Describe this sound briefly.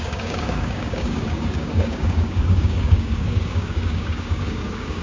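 American Flyer S gauge model trains running on the layout's track: a steady whir and rumble of the motors and wheels, with scattered clicks.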